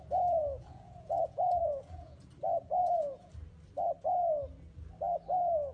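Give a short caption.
Spotted doves cooing: repeated falling coo notes in loud runs.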